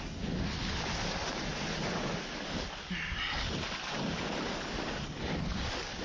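Skis carving turns on soft spring snow, a swishing scrape that swells with each turn, mixed with wind rushing over the microphone.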